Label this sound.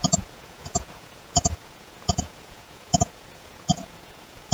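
computer mouse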